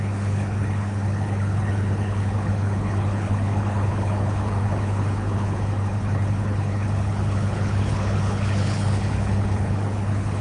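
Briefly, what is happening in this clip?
Upright glass-door display freezers running: a steady low hum over an even fan hiss.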